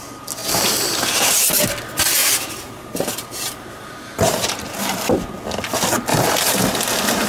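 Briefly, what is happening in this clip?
Packing wrap and tape being torn and crumpled off by hand, in irregular rustling bursts with a few louder rips.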